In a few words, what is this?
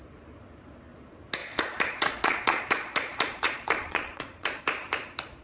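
clapping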